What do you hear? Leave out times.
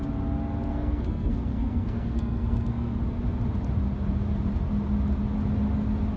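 BMW E46 330Ci's straight-six heard from inside the cabin, running hard at track speed with its note holding fairly steady, over dense road and wind noise.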